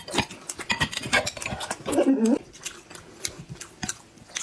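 Close-up eating sounds: many quick wet clicks and smacks of chewing mouths, with chopsticks clicking on plates. About two seconds in comes a short vocal sound that slides in pitch, like a hummed 'mm'.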